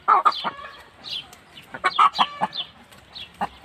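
A mixed flock of chickens, hens and roosters, clucking in short bursts, with a louder, drawn-out call near the end.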